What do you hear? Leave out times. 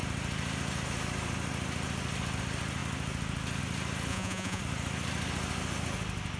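Craftsman LT1000 riding mower's 16 HP engine running after a cold start, with banging from the deck because the blades engage with the engine: the blade pulley has no return spring.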